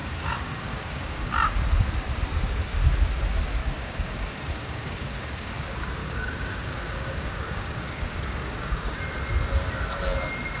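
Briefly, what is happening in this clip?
Outdoor ambience: a steady chirring of insects, with a few short higher calls and occasional low rumbles.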